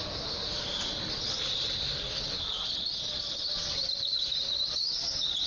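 Electric go-kart driven at speed through corners: a high squeal that wavers up and down in pitch, over a steadier lower hum and a continuous road rumble.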